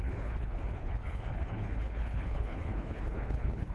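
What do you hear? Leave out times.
Steady low rumble of city street traffic, with cars passing, heavy in the bass and unbroken throughout.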